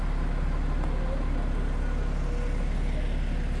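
Street traffic: a steady low engine hum under constant road noise.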